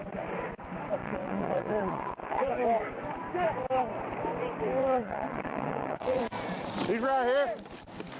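Muffled men's voices talking and shouting, with one loud wavering shout about seven and a half seconds in.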